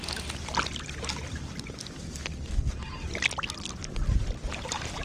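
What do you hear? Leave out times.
Low rumble and handling noise on a hand-held microphone during a fight with a hooked fish.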